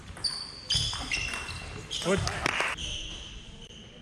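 Table tennis hall sounds: a few sharp ball clicks and short high-pitched squeaks of shoes on the sports-hall floor, with a voice saying 'Gut' about two seconds in.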